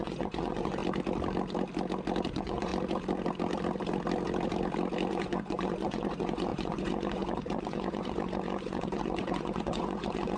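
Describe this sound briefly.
Yamaha-built Mariner 8 hp two-stroke outboard motor running steadily on its stand, with no change in speed, after its first start from long storage.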